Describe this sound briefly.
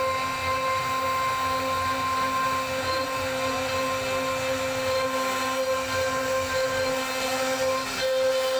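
CNC router spindle running with a steady high whine as its bit carves into a wooden door panel, with a rough cutting noise beneath the whine.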